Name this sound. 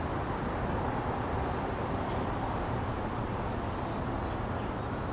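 outdoor ambience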